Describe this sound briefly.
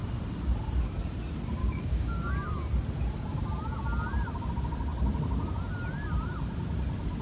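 Birds calling with many short, looping whistles.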